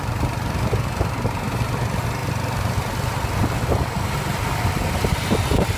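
Motor vehicle engine running steadily with a low rumble, with scattered short knocks and rattles.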